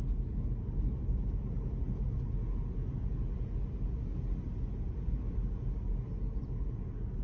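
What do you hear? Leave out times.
Steady low rumble of a car driving along at road speed, heard from inside the cabin.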